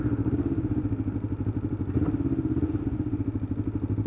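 Kawasaki GPZ500S parallel-twin engine running steadily at a constant throttle as the motorcycle cruises, with a fast even pulse.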